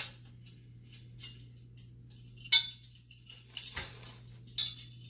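Hard frame parts of a sports arcade game, L brackets, clinking and knocking as they are handled and snapped together: several sharp clinks a second or so apart.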